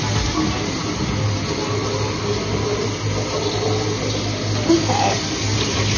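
Kitchen faucet running steadily into the sink while a teapot is washed under the stream, with a brief knock of the pot about five seconds in.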